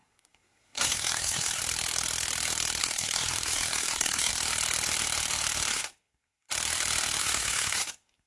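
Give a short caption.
Cordless impact driver hammering on a coil-spring compressor's threaded rod, winding the compressor down on a car's front strut spring.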